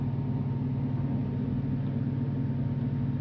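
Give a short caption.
Small plastic clicks as a flat ribbon cable is handled and pushed into a TV main board's connector, over a steady background hum.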